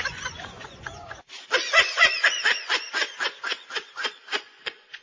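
Rapid snickering laughter, a run of short high-pitched laughs about five a second that starts suddenly after a second and a half and slowly fades out.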